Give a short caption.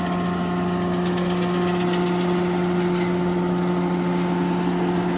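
Braud over-the-row olive harvester running steadily at working speed as it straddles the olive hedgerow, a constant engine hum with a noisy rustle and rattle of branches being shaken through the machine.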